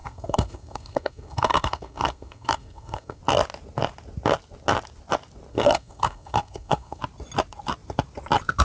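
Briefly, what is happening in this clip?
Close-miked biting and chewing of dry white chalky lumps: sharp, brittle crunches in irregular clusters.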